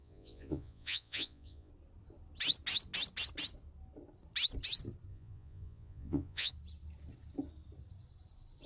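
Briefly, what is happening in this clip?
Sunbird (kolibri sepah raja) calling.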